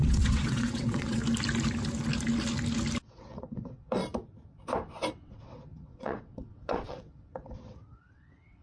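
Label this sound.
knife chopping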